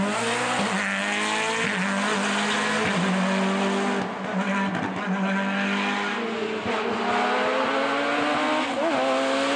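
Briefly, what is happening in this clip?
Race car engines at full effort on a hillclimb.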